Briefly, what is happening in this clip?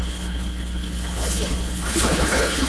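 Steady low electrical hum of the room.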